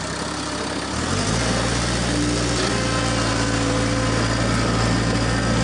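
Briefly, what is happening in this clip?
A few wooden knocks.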